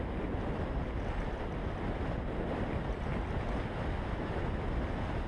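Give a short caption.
Heavy wind buffeting the microphone of a bicycle-mounted camera on a fast road descent: a steady, loud rushing noise.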